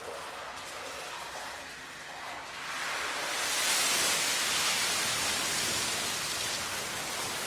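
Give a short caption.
Turkey fryer oil fire.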